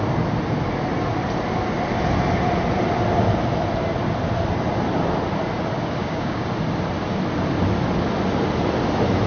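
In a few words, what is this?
vehicle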